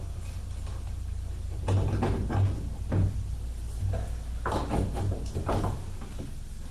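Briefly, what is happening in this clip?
Wires and clips of a car's underdash wiring harness rattling and clicking as they are pulled and worked loose by hand, in scattered short knocks, over a steady low hum.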